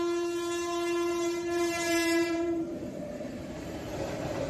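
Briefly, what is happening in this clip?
Indian Railways passenger train sounding its locomotive horn: a short note, a brief break.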